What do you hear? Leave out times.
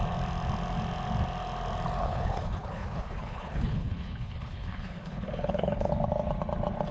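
Outboard motor of an inflatable boat running slowly in shallow water.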